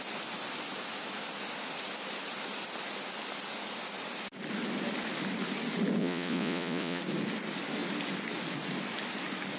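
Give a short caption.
Heavy rain pouring onto wet ground and standing water, a steady hiss, with a few low rumbling swells.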